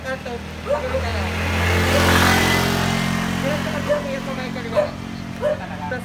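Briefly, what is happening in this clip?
A motor vehicle engine running close by.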